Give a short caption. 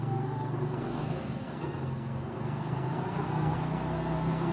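Homemade trike's 110cc Suzuki Viva single-cylinder motorcycle engine running under way, growing louder as it approaches.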